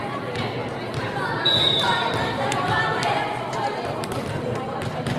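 Voices in a gymnasium with a volleyball bounced on the hard gym floor, several short thuds, and a brief high-pitched tone about one and a half seconds in.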